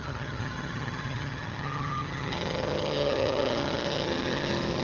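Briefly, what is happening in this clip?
Motorcycle engine and wind rush heard from the bike while riding.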